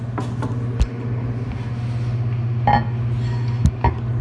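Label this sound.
toilet lid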